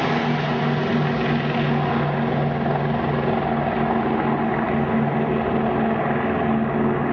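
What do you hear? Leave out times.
Grumman F7F Tigercat's twin Pratt & Whitney R-2800 radial piston engines at takeoff power.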